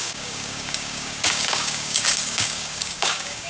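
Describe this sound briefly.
Wood being chopped by hand.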